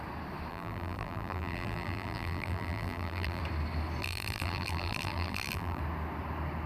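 Small electric motors and plastic gearboxes of radio-controlled toy construction models (a Double E 17-channel excavator and a dump truck) whirring steadily, getting a bit louder about one and a half seconds in. About three and a half to five and a half seconds in there is a rapid run of ratcheting clicks from the gears.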